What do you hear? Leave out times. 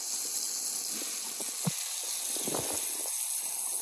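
A steady outdoor hiss.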